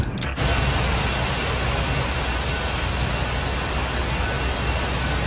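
City street traffic on a wet road: a steady low rumble of engines under an even hiss of tyres and rain on wet pavement, coming in abruptly about half a second in.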